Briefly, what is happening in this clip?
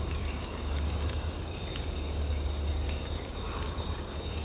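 Outdoor forest ambience of animal calls: runs of short high chirps and repeated lower calls, over a steady low rumble with scattered crackling clicks from flames burning on drums.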